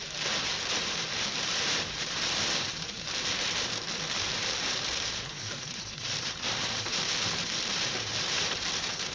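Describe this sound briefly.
Heavy rain pelting a car's roof and windscreen, heard from inside the cabin: a loud, dense, steady hiss of downpour.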